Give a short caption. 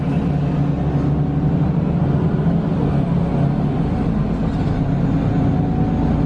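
Mercedes-Benz Citaro O530 G articulated CNG bus with ZF automatic gearbox, heard from inside while driving: a steady engine and road rumble with a faint whine that drifts up and down in pitch as the bus changes speed.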